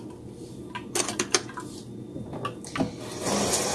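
A few light clinks and taps of a glass blender jar against an aluminium strainer as blended oat water is poured through it. About three and a half seconds in, a steady rush of running liquid begins.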